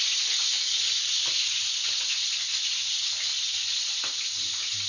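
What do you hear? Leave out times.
Chicken drumsticks searing in hot oil in a pan: a loud, steady sizzle with occasional small ticks.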